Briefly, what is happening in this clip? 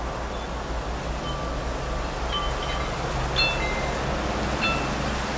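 Wind chimes sounding irregularly.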